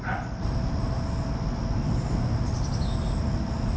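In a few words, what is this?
animal calls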